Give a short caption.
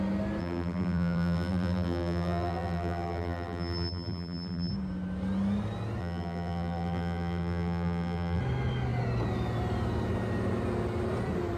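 Diesel engine of a Caterpillar 990 wheel loader running hard while digging and lifting loads, its pitch falling and rising again and again as it revs up and down.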